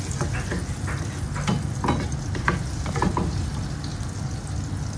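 Butter melting and sizzling in a coated frying pan on a low flame, with a wooden spatula scraping and tapping against the pan in short strokes over the first three and a half seconds.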